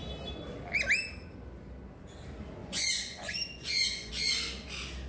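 Lories squawking: harsh, rasping calls, one at the start and one with a rising note about a second in, then four or five in quick succession from about three seconds in.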